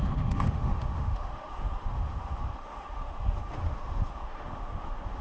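Wind buffeting the microphone of a handlebar-mounted camera on a road bike riding along pavement, over a steady higher hum from the rolling bike. A few faint clicks come in the first second.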